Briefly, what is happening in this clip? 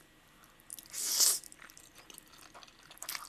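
Close-miked eating sounds of a mouthful of spicy instant fire noodles being chewed.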